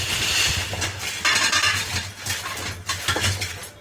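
Hands rubbing salt into peeled bitter gourds in a stainless steel bowl: wet rustling and scraping of the gourds against the steel, with a louder scrape about one and a half seconds in.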